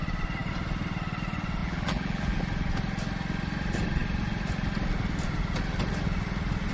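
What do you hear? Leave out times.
Hero motorcycle's engine running steadily while being ridden at speed, with wind and road noise.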